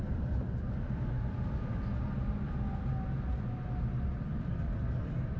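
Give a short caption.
Inside a moving tram: a steady rumble of wheels on rails.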